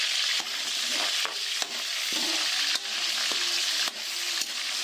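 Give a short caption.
Pork frying with a steady sizzle in a pan, stirred with a spatula that scrapes and clicks against the pan at irregular moments. The meat is close to browning.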